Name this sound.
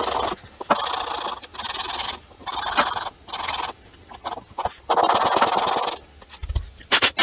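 sandpaper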